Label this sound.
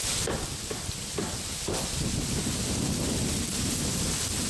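wind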